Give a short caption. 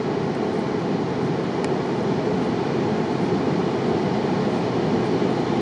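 Waterfall and rapids pouring over rock ledges.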